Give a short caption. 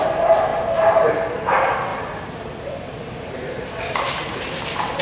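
Dogs barking and whining, with people's voices mixed in. A long held whine or howl comes first.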